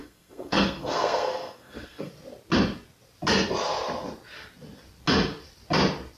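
Plate-loaded leg-curl arm of a home weight bench knocking at each repetition, with a hard exhale after each; three reps, each with two knocks close together, about two and a half seconds apart.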